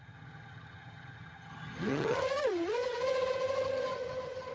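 Five-inch FPV quadcopter's Emax Eco 2306 brushless motors humming low at idle, then spinning up in a rising whine about two seconds in as the throttle is pushed for takeoff. The whine dips once and settles into a steady pitch.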